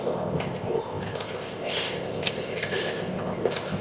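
Low murmur of voices and movement in a large parliamentary chamber, with a few faint clicks.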